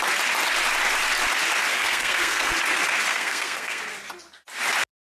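Applause, many hands clapping steadily, fading out about four seconds in, then a short burst of noise.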